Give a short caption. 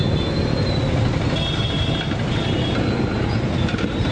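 Busy street traffic passing, with vehicle horns honking several times.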